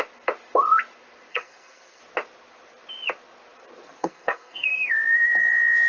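Millen 90651 grid-dip meter's signal heard as a CW beat note through an AOR AR8600 receiver while the meter's thumb wheel is tuned toward the receiver's frequency. There is a string of short chirps and whistles as the signal sweeps past. About five seconds in, a whistle glides down and settles into a steady tone as the meter comes onto the receiver's frequency.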